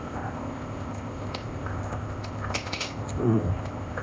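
Thin plastic water bottle being handled, giving a few short crinkling clicks a little before three seconds in, over a steady low room hum. A short falling 'mm' from a voice follows just after.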